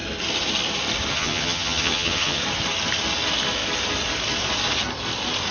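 Small electric drive motor of a toy RC skateboard whirring steadily as the tipped-over board's wheels spin freely in the air, a steady hiss-like whir.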